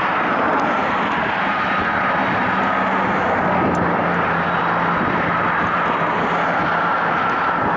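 BNSF diesel-electric locomotive running, a steady engine and cooling-fan rush with a low hum underneath.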